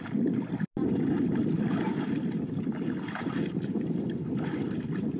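Water splashing and sloshing as people wade through shallow marsh water, with wind buffeting the microphone. The sound drops out for an instant about half a second in, then returns louder.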